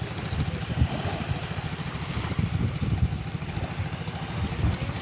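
Engine of a motorized outrigger boat (banca) running steadily as the boat moves across the water: a low, rapid, even pulsing drone.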